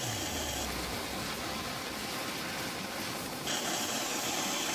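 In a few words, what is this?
firework fountain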